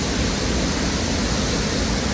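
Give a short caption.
Steady rushing of Bảo Đại waterfall, several streams of water pouring over a rock cliff into the pool below.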